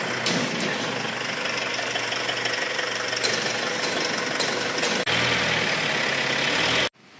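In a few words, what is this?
engine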